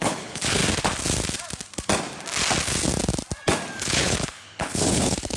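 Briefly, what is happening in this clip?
Fireworks going off: dense runs of rapid, sharp bangs and crackles in several volleys, broken by short pauses.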